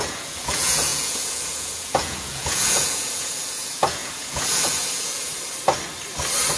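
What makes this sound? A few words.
steam locomotive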